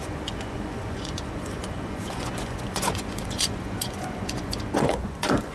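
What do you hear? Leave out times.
Small metallic clinks, clicks and knocks of objects being handled.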